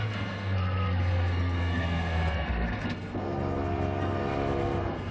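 In-car sound of a McLaren 650S GT3's twin-turbocharged V8 running at low revs as the car slows. A steady pitched hum joins in about three and a half seconds in and lasts under two seconds.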